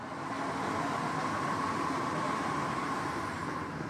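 Metro train running noise heard from the driving cab of an NS16 train, as another metro train passes on the adjacent track. A steady whine comes in about a second in and fades near the end.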